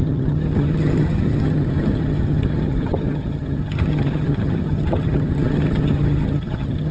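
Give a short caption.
Wind buffeting an action camera's microphone and tyres rumbling over a rough dirt track while riding downhill at speed.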